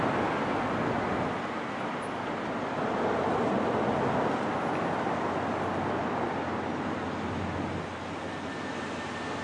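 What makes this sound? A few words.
fire truck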